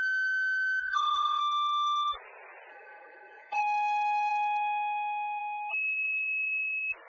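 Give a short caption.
Fire dispatch paging tones over the radio: a run of two-tone pages, each a pair of steady beeps at different pitches, toning out several stations one after another. Short bursts of radio hiss separate the pages.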